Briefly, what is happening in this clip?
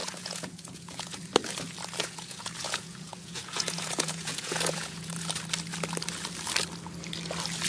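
Hands crumbling chunks of wet cement-sand over a bucket of water: gritty crunching and crumbling, with bits trickling and splashing into the water.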